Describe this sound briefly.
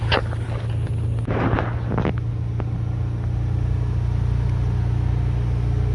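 A motor running steadily with a constant low hum, with a few short clicks and knocks over it.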